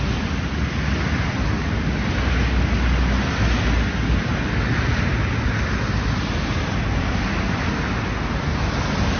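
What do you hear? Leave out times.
Steady rushing roar of moving vehicles, swelling and easing.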